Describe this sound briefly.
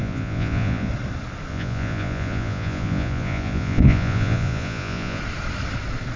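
Surf breaking and washing as a low, steady noise.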